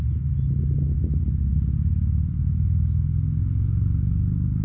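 Low, steady engine-like rumble, with faint light ticks as coins are handled in the fingers.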